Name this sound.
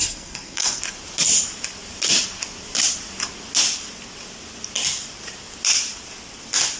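playing cards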